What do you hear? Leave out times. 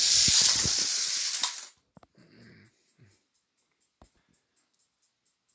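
Two die-cast Trackmaster push-along toy engines released down a plastic track ramp.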